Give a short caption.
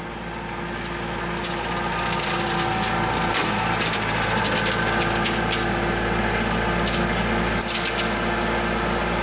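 Kubota compact tractor's engine running steadily under load as its rear rotary mower cuts through tall weeds and brush, with frequent crackling and snapping of stems being chopped.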